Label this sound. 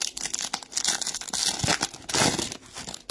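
card pack wrapper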